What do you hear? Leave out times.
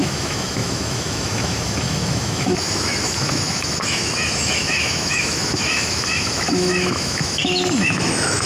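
Steady high-pitched insect chorus in woodland, with a few bird chirps.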